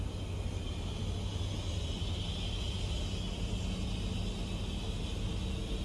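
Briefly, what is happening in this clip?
Cabin noise of a Mercedes-Benz 1626 coach underway at speed: a steady low rumble of engine and tyres on the road.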